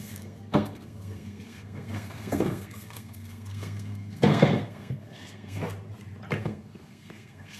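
A cardboard smartphone box being opened by hand: a sharp tap about half a second in, then rubbing and scraping as the lid is worked off, loudest near the middle. A low steady hum runs underneath.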